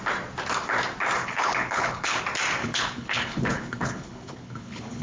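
A few people clapping in a steady rhythm, about three claps a second, stopping about three seconds in.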